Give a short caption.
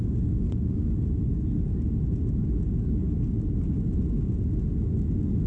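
Steady low rumble inside the passenger cabin of a Boeing 737-800: the noise of its CFM56-7B jet engines and the airflow around the fuselage, unchanging throughout.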